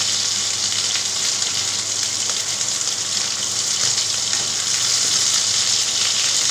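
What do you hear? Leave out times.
Cubed raw potatoes frying in hot oil in a nonstick pan, a steady sizzle.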